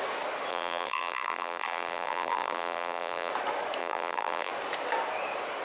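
Clicks and taps of a plastic lid being set onto a square glass food container and pressed down around its rim: a cluster of sharper clicks a little over half a second in, then lighter scattered clicks.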